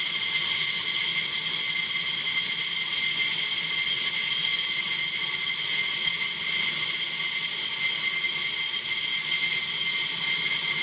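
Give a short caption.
F-15E Strike Eagle's twin jet engines running with a steady high turbine whine.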